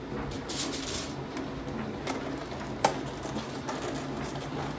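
Kitchen handling noises as raw salmon fillets are taken from a plastic clamshell container and laid on a foil-lined baking pan: a brief crinkle near the start, a sharp click about three seconds in, and a few soft ticks.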